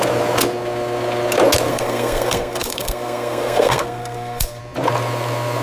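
Softgel capsule encapsulation machine running with a steady low hum and sharp, irregular mechanical clicks and clacks, about one a second.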